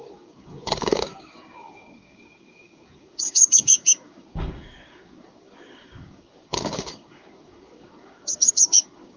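Blue tit calling in two quick runs of five or six high, thin chirps, about three and a half seconds in and again near the end, with short rustling scuffles in between.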